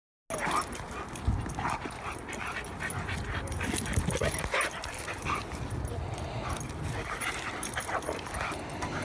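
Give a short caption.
A young German Shepherd and a Rottweiler play-fighting.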